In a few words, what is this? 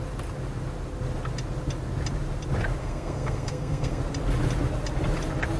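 turn signal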